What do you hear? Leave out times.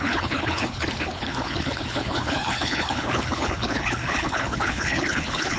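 Ducks quacking, many short calls close by and scattered throughout.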